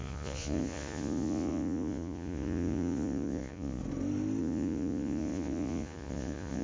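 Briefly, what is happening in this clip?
Sherco 300 SEF dirt bike's single-cylinder four-stroke engine, heard from on the bike, revving up and backing off again and again as it is ridden along a trail.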